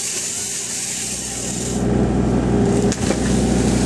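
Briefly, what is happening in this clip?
Excavator engine running steadily while its boom-mounted chainsaw attachment cuts wood.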